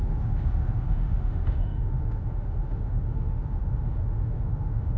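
Steady low rumble of a car in traffic, engine and road noise heard from inside the cabin on a phone's microphone.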